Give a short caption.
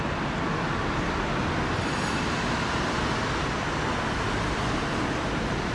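Electric city trams running on street track amid road traffic: a steady rumble of passing vehicles.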